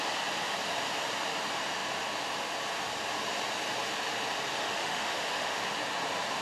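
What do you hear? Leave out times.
Japanese ōzutsu (large tube firework) spewing a tall jet of sparks: a steady, loud, rushing hiss of burning gunpowder.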